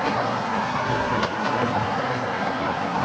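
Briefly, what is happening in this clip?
Steady roar of road traffic.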